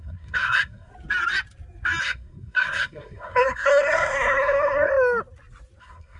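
Waterfowl give a run of five short, harsh honks, then a rooster crows once. The crow is the loudest sound: one long call of about two seconds that drops in pitch at the end.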